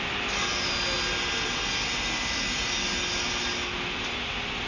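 Log band saw running, its blade ripping lengthwise through a log. The high hiss of the cut starts about half a second in and drops away near the end, over steady mill machinery noise.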